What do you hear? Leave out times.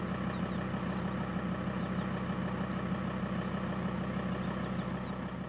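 Vehicle engine idling steadily.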